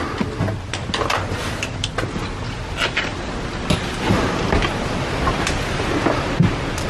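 Footsteps crunching and scuffing over scattered debris and rubble, with irregular small clicks and a few heavier thumps, the loudest about six and a half seconds in.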